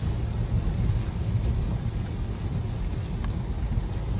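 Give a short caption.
Heavy rain on a car's windshield and roof, with tyres on the wet freeway and a steady low road rumble, heard from inside the cabin.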